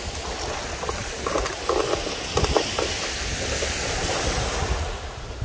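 Small waves breaking and washing up on a sandy shore, with wind buffeting the microphone in an uneven low rumble.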